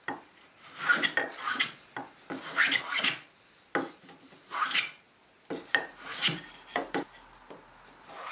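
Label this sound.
hand plane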